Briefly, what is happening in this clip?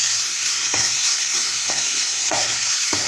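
Diced vegetables sizzling in oil in a nonstick kadai while a wooden spatula stirs them, with frequent irregular knocks and scrapes of the spatula against the pan over a steady frying hiss.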